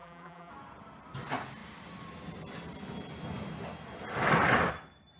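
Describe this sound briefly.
Door gear of a 1977 B100S light-rail car at a standstill.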